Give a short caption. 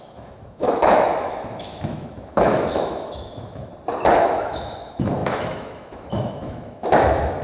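Squash rally.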